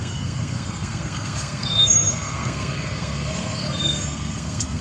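Steady low hum of an engine running, with a few short high chirps about two and four seconds in.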